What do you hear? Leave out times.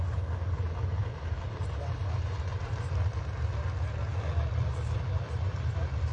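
Drag race car engines idling at the far end of the track, heard as a steady low rumble over the murmur of a grandstand crowd.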